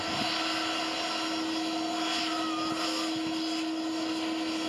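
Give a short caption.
Airbus A330-300 jet engines whining steadily at low taxi power as the airliner rolls past, a constant hum under a high whine.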